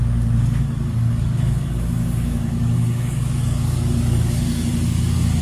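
An engine running steadily nearby: a loud, even, low hum that holds one pitch throughout.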